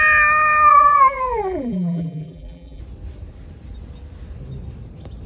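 Grey-and-white cat yowling at another cat: one long aggressive yowl held at a steady pitch, which slides down and dies away about two seconds in.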